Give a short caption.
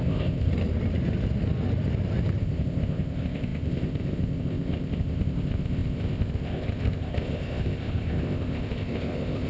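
Many cruiser motorcycle engines rumbling together as a column of bikes rides slowly past at low speed; a steady, loud, low rumble throughout.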